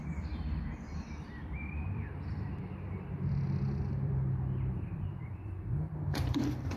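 A slingshot shot: a sharp snap as the flat bands release, then about a quarter second later the louder crack of the 7mm steel ball hitting the 40mm steel spinner target, which rings briefly: a hit. Faint bird chirps in the background.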